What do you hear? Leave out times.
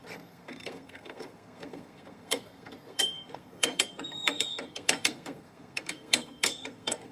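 Star-wheel adjuster of a 2001 Toyota Corolla rear drum brake being turned with a screwdriver, its teeth clicking in quick irregular runs with short pauses. The self-adjuster is being backed off to retract the brake shoes.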